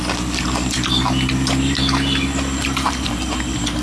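A person chewing food with lip smacks, a quick irregular string of small wet clicks, over a steady low hum.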